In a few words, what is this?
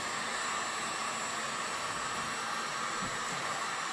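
heat gun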